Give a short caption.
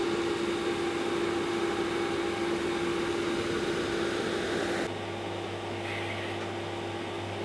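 Extractor fan of a powder-coating booth running with a steady hum, together with the air hiss of an electrostatic powder-coating gun spraying.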